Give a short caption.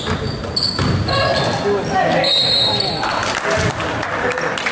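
A basketball bouncing on a hardwood gym floor as it is dribbled, with voices from the crowd and players going on throughout.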